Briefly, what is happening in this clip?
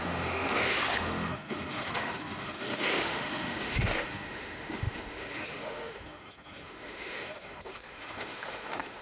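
A loaded metal wheelbarrow being pushed.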